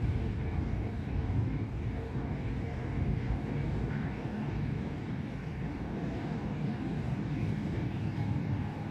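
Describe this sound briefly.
SU45 diesel locomotive passing close under load.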